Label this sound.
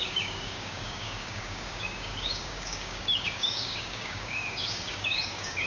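songbird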